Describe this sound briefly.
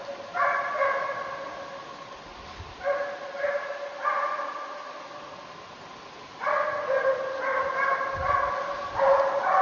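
Russian hounds giving tongue on a hare's trail.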